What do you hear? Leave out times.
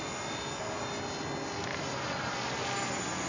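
Align T-Rex 450 electric RC helicopter flying, with the high-pitched whine of its motor and gears over the whir of its rotor blades.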